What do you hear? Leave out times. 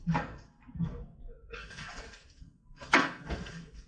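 Cardboard shipping boxes being cut open and handled.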